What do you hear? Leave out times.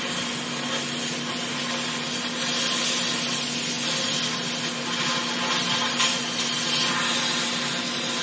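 Oxy-fuel cutting torch hissing steadily as it burns a hole through a rusty steel box tube.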